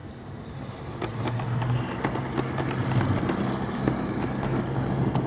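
Model Class 158 diesel multiple unit train running past close by on its track: a steady low hum with irregular clicking from the wheels on the rails, growing louder as it approaches over the first couple of seconds.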